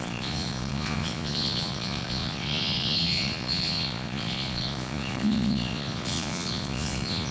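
Small birds chirping repeatedly over a low steady hum, with a single brief knock about five seconds in.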